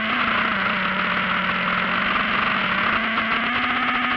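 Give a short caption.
Motor and propeller of a small radio-controlled aircraft, heard loud and close from its onboard camera: a steady droning note whose pitch dips briefly a few times as the throttle eases and picks up again.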